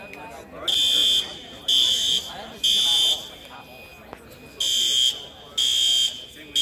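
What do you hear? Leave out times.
Fire alarm horns (System Sensor and Gentex horn/strobes) sounding the temporal code 3 evacuation signal: three short high blasts.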